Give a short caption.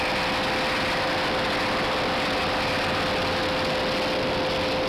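Wood-processing machinery running: a drum wood chipper, conveyor and hammer mill making a loud, steady industrial din with a steady hum through it.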